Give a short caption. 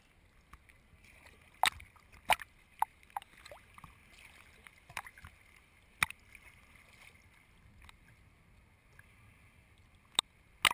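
Muffled underwater sound picked up by a GoPro in its sealed housing: a low water hiss broken by irregular sharp clicks and knocks.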